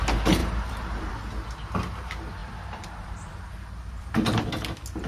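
Scattered knocks and scrapes of a replacement radiator and its cooling fan being lowered and worked down into the car's radiator support, with the loudest clunks in the last couple of seconds as it seats.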